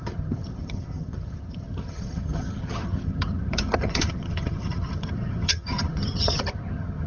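Razor blade scraping old gasket material off the sealing surface of an LS engine block: irregular short scrapes and small metallic clicks, with a longer scratchy scrape about six and a half seconds in.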